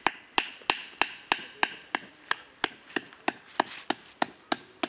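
Steady wooden knocking, about three blows a second, of a forked stick being pounded into the ground as a support for a spit over a campfire.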